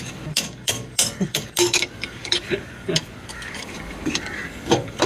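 Metal spanners clicking and clinking against the fuel-injection pipe fittings of an old diesel engine as they are worked loose: a dozen or so sharp, irregular knocks, the loudest about one and a half seconds in and again near the end.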